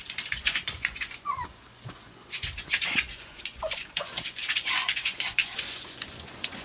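Kitten giving a few faint, short squeaky cries that slide down in pitch, among many small scattered clicks.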